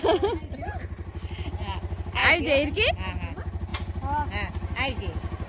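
Hero Honda motorcycle engine idling steadily with a rapid, even low throb, while voices call and laugh over it in short bursts.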